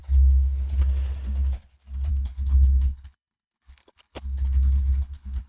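Typing on a computer keyboard in three short runs of keystrokes with brief pauses between, the clicks carrying a deep thud beneath them.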